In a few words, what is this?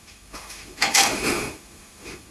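engine hand-turned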